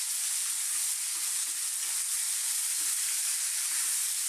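Sliced chicken and aromatics sizzling hard in sesame oil in a wok over high heat, with a wooden spoon scraping and turning them about twice a second.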